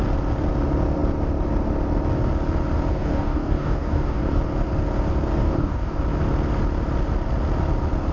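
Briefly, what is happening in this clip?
Motorcycle engine running steadily at highway cruising speed, mixed with wind and road noise.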